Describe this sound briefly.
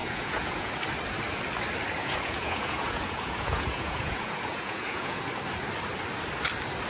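Steady rush of flowing river water, with scattered crackles and snaps of footsteps on dry leaves and twigs.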